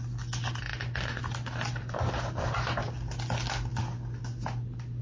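Pages of a hardcover picture book being handled and turned: a run of papery rustles and crinkles, loudest around two to four seconds in, then dying away.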